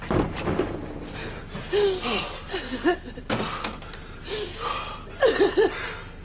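A woman sobbing and whimpering in distress, with broken, wavering cries and gasping breaths, and a couple of dull knocks.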